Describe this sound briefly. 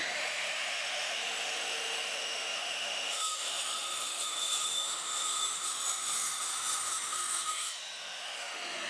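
Evolution Rage4 185 mm multi-material chop saw with a 20-tooth multi-purpose blade starting up with a rising whine.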